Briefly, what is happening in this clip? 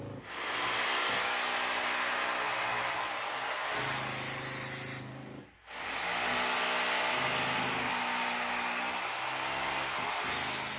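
Motorized pesticide sprayer pump running with a steady hum while termite-treatment chemical hisses out of the long spray lance.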